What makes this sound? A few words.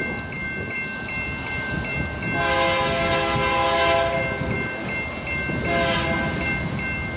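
train horn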